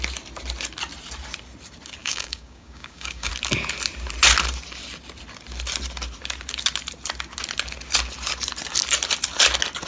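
Match Attax card pack wrapper being torn open and crinkled by hand: a run of crackles and rips, the loudest a single sharp tear about four seconds in.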